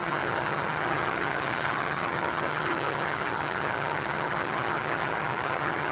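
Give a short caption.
Waterfall pouring close by: a steady, loud rush of falling water splashing onto rock.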